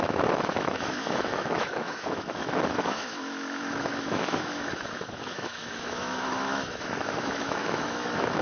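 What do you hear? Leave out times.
Off-road motorcycle engine under way on a dirt track, revving up and down, over a steady rush of noise.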